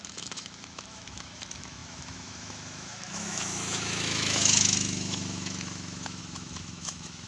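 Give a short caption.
A motor vehicle approaching and passing on the road.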